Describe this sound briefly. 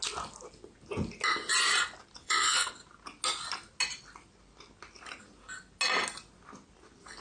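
Metal spoon and table knife scraping and clinking against a plate in short, irregular strokes, gathering up the last scraps of food.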